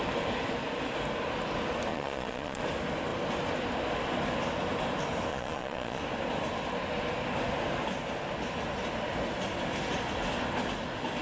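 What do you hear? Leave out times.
Hopper wagons of a freight train rolling past on the track.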